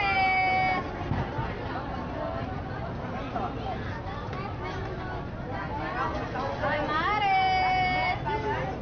Soundscapes > Urban
250730 162907 PH Night market in Calapan
Night market in Calapan city. I made this recording in a small outdoor market where you can find many kinds of street food (called night market even if it’s also opened in the afternoon and evening), in the downtown of Calapan city (oriental Mindoro, Philippines). One can hear the vendors selling their yummy food, as well as lots of customers (mostly students) passing by, chatting and buying. Recorded in July 2025 with a Zoom H5studio (built-in XY microphones). Fade in/out applied in Audacity.
afternoon, ambience, atmosphere, busy, buyers, buying, Calapan-city, conversations, customers, evening, field-recording, food, hubbub, lively, market, outdoor, people, Philippines, sellers, selling, soundscapes, street-food, students, urban, vendors, voices, walla